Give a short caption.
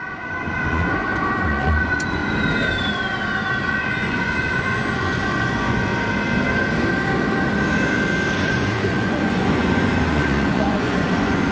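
Ambulance siren sounding over steady road traffic, heard at a distance after the ambulance has passed.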